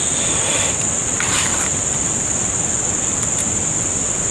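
Steady, high-pitched insect chorus, a continuous buzzing drone of crickets. A brief, fainter noise sounds within the first two seconds.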